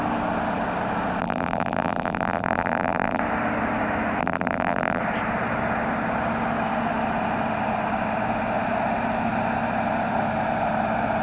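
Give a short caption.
Indian Railways WAP-4 electric locomotive running its cooling blowers: a loud, steady whirring noise.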